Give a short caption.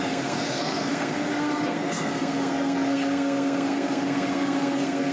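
Caterpillar 320D excavator running steadily as it works.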